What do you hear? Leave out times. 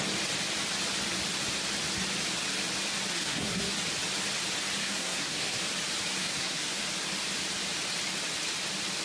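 Thunderstorm: rain pouring steadily.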